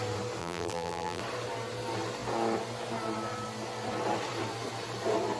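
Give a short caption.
Upright vacuum cleaner running steadily while it is pushed back and forth over a bare concrete floor, its motor drone shifting slightly with each stroke.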